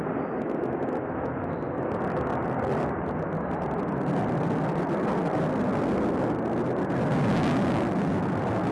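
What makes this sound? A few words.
jet engine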